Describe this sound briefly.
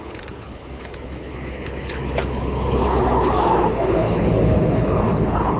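Highway traffic passing close by on the interstate.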